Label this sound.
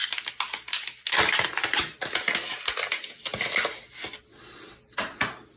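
plastic bag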